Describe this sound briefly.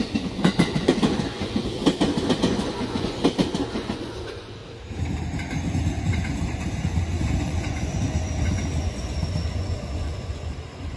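JR Central 211 series electric train passing close by, its wheels clattering over the rail joints in a steady clickety-clack that builds up as it arrives.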